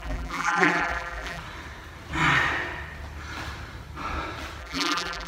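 A man breathing hard from exertion, with about four forceful exhalations spaced one to two seconds apart.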